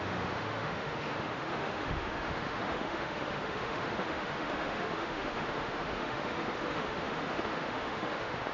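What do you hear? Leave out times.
Heavy rain pouring steadily onto paved ground and puddles, a dense even hiss.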